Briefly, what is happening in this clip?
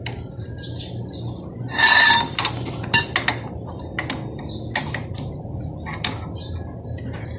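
Steel tools and a long steel pipe, used as a cheater bar on a wrench, clinking and clanking against a removed VW Beetle engine.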